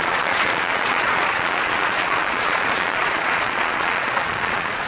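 Audience applauding: dense, steady clapping from a large crowd that eases off near the end.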